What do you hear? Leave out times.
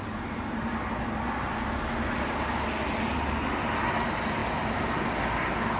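Jet engines of a twin-engine Airbus widebody airliner on final approach to land, a steady rumble with a faint whine that grows louder as the jet comes low overhead.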